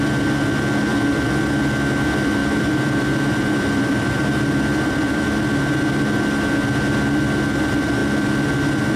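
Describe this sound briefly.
Rolls-Royce RB211 turbofan engines of a Boeing 757-200 heard from inside the cabin during the climb: a loud, steady rush with a steady high whine and a low drone that wavers in and out.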